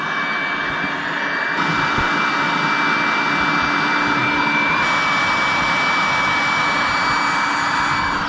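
Small electric air pump running steadily with a high whine over a rushing of air, inflating a packraft. It starts abruptly, shifts slightly in pitch and level a few times, and runs without a break.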